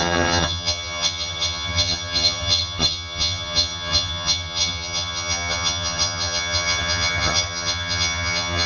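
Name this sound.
crossing bell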